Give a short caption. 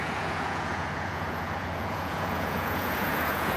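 Jet airliner engines at takeoff power.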